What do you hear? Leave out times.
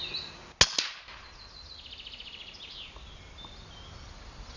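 Woodland songbirds chirping and calling.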